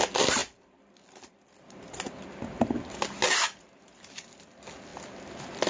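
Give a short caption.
Clear plastic air-column cushion packaging crinkling and rustling as it is handled and pulled at, with many sharp crackles.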